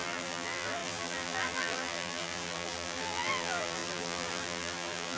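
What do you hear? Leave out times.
Steady rush of splashing water from water-park spray fountains and a slide splash-out, with children's voices and shouts over it.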